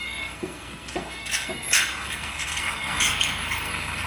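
Construction-site and roadside ambience: a steady low rumble of traffic and machinery, with a few scattered sharp knocks and clatters. The loudest knock comes about two seconds in.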